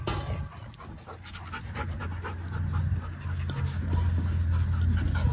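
A dog panting in quick, even breaths over a steady low hum.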